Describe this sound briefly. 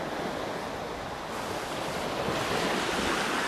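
Ocean surf.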